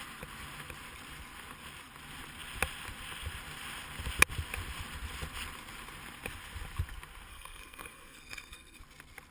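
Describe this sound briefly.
Monoski sit-ski sliding down a groomed slope.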